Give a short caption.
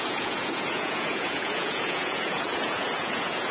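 Muddy rainwater floodwater rushing over a rural track and along a field edge: a steady wash of running water.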